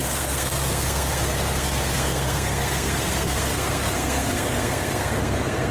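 Water spray of an automatic car wash pelting a Jeep Wrangler, heard from inside the cabin: a steady hiss over a low hum.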